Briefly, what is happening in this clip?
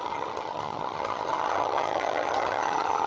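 Model Class 33 diesel locomotive's DCC sound decoder playing a Coastal Class 33 engine sound file through a 27mm bass-enhanced speaker, mixed with the rumble of the model's wheels on the track.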